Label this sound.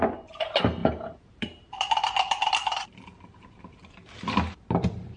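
kitchen utensils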